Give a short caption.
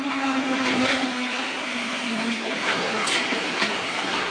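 A JR 205 series electric commuter train approaches and runs past slowly as it pulls into the station.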